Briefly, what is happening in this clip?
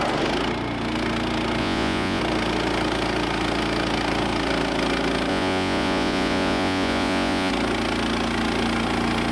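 Gas-engine portable bandsaw sawmill running with its blade sawing through a cedar log.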